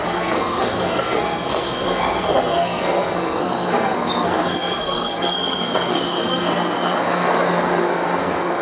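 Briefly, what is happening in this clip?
Amtrak Pacific Surfliner passenger train pulling slowly into the platform over a steady low hum.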